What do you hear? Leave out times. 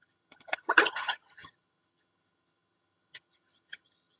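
Light clatter and knocks of plastic plates and bowls being handled on the ground.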